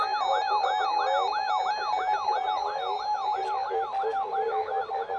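Weather radio receivers sounding their alert alarms for an EAS Required Monthly Test. A warbling siren sweeps up and down about three times a second over a steady pulsing beep, and the beep stops shortly before the end.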